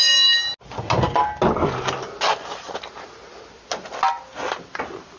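A steel tire iron set down against metal, ringing clearly for about a second, then a run of scattered metal clanks and knocks as old parts, including a brake booster with its master cylinder, are shifted and lifted.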